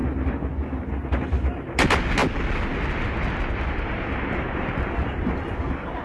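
Fireworks factory exploding: continuous low rumbling, with a quick cluster of about three sharp blasts a little after one and a half seconds in.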